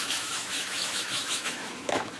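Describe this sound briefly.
A sheet of wet watercolour paper being handled and slid across a craft mat, with soft rubbing and a few louder rustles.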